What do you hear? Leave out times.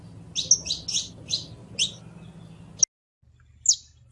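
Saffron finch (Sicalis flaveola) singing: phrases of quick, high, sharp chirps and fast trills separated by short pauses.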